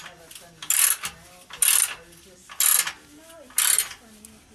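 Hand ratchet wrench turning a bolt: a short burst of pawl clicking with each back-swing, about once a second, six times.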